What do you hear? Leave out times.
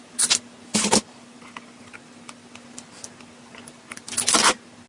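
Irregular sharp clicks and taps of hands handling a homemade toy locomotive made of cardboard and drink cans.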